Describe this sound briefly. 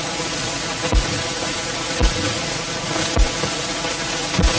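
Worn optical film soundtrack noise.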